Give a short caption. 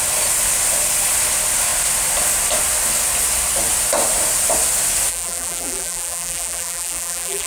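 Yardlong beans, fried sardines and sweet potato tops sizzling in hot oil in a wok, stir-fried with a spatula that scrapes and clacks against the pan now and then.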